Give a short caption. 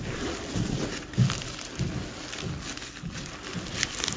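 Polystyrene packing peanuts rustling and bubble wrap crinkling as a hand digs through a cardboard box and lifts out a bubble-wrapped part, with irregular crackles.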